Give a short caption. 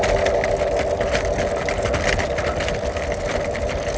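Bicycle rattling over cobblestones: a dense, irregular clatter of small knocks.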